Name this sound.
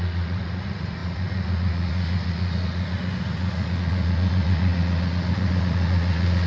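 passenger train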